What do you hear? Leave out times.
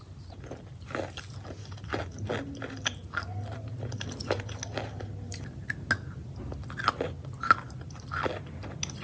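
Close-up biting and crunchy chewing of a chunk of edible chalk: many sharp crunches in quick succession over a steady low hum, the recording sped up.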